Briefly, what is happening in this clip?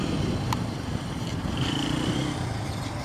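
Steady low rumbling outdoor noise.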